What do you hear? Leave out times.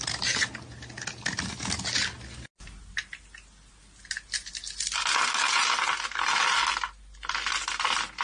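Blades cutting into bars of soap, including a Lux bar: dense crisp crackling and scraping as the knife scores and slices the soap, with scored soap cubes breaking apart.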